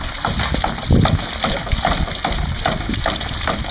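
Homemade PVC hydraulic ram pump cycling on its own: its waste valve clacks shut in a steady rhythm, a little over two strokes a second, with water spurting and splashing out of the valve between strokes.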